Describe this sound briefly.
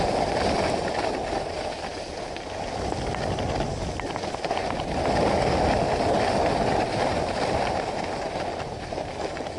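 Skis sliding on packed snow, the scrape of the edges swelling with each turn: about five surges.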